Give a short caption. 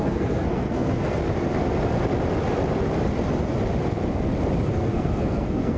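Short-track stock car's engine running hard at racing speed, heard through an onboard camera on the car with loud wind and road noise mixed in; steady throughout.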